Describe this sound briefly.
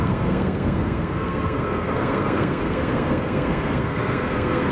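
Honda CRF250L's single-cylinder engine running at steady road speed, mixed with wind and road noise, as heard from a helmet-mounted camera.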